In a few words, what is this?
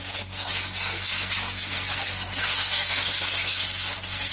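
compressed air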